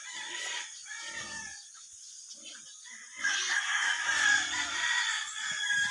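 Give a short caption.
A rooster crowing.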